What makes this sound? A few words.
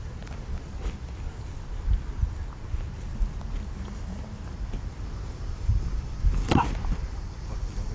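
knock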